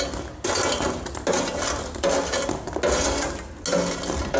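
A spoon scraping and stirring in a pan of hot milk as broken rusk pieces are pushed in from a bowl: a run of short rasping strokes, about one every three-quarters of a second.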